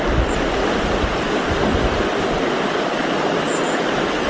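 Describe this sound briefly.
Steady rush of a fast mountain river.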